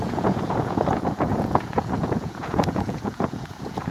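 Wind buffeting the microphone in uneven gusts, a rumbling rush with irregular bursts.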